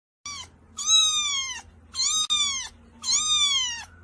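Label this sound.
cat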